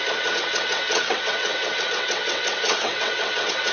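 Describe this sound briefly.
Sharp XE-A107 cash register's built-in printer printing out its programming scan.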